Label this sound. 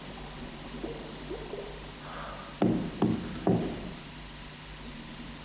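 knock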